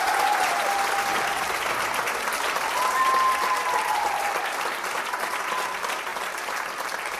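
Audience applauding loudly, with a few cheers, easing off slightly toward the end.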